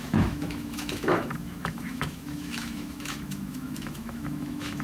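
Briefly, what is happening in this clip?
About five scattered light knocks and taps of plywood cabinet parts being handled on the bench.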